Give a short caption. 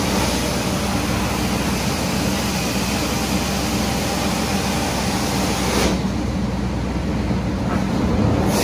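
Carpet cleaning extractor wand spraying and vacuuming carpet.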